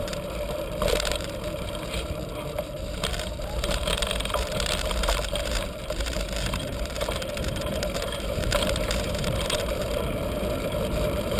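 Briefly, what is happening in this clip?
Orbea mountain bike rolling fast, heard from a camera mounted on the bike: steady tyre and riding noise with scattered knocks and rattles as it goes from asphalt onto a bumpy dirt trail.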